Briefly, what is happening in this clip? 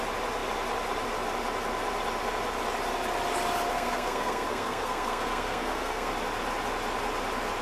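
Caterpillar 972H wheel loader's diesel engine running steadily, heard from inside the cab.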